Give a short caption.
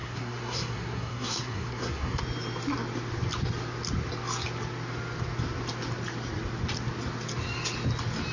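Close-up crunching and chewing of crisp raw jicama (singkamas), irregular crisp bites and crunches throughout, over a steady low hum.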